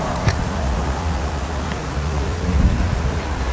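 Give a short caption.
A steady low outdoor rumble, like wind on the microphone or distant traffic, with a few faint clicks.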